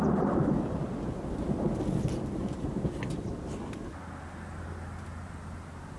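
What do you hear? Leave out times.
Thunder.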